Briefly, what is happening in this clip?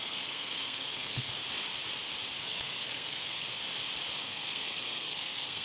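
Computer keyboard keystrokes typing a short word.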